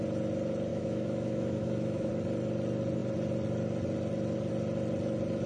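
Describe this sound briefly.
Ducati V4 race superbike engine idling steadily.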